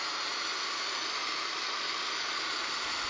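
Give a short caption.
Corded electric drill with a paddle mixer running steadily, stirring liquid rubber waterproofing mastic in a plastic bucket: an even motor whir with a faint high whine.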